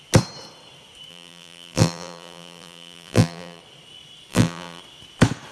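Five sharp, loud knocks struck on the buttress root of a rainforest 'telephone tree', coming slightly closer together toward the end, the first ones with a brief ringing after. Pounding on a tree's buttress like this is a jungle signal for calling people; in that code five strikes means help is needed.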